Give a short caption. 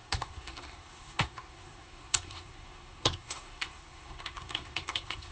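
Typing on a computer keyboard.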